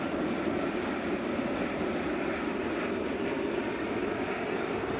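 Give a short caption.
A Boeing 777 airliner on landing approach passing overhead.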